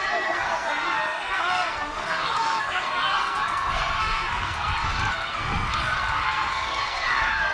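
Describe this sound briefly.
Many voices of spectators and sidelines at a youth football game yelling and cheering through a play, with short whistle blasts.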